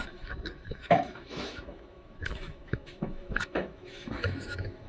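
A string of light, irregular clicks and knocks, faint and scattered through the few seconds.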